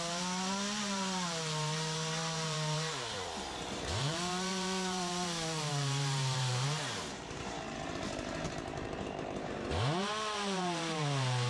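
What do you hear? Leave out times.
Chainsaw cutting into a western red cedar log. The motor revs up high and drops back several times between cuts, its pitch sagging as the chain bites in under load.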